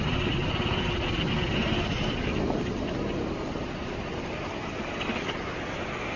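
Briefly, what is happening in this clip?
Steady rumble of road and engine noise from a car driving along a town street.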